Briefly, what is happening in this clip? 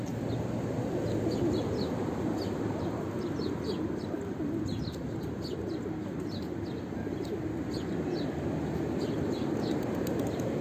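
Flock of feral pigeons feeding, with a steady low murmur of cooing and many short high chirps scattered throughout.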